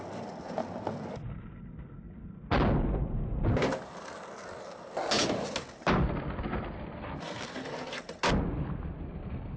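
Skateboard sounds: wheels rolling and grinding on wooden ramps and ledges, with several sharp pops and landing slaps. The sound changes abruptly several times as one short clip cuts to the next.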